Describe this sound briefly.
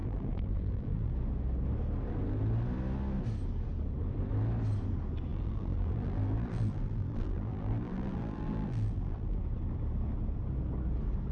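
Side-by-side UTV engine racing, heard on board.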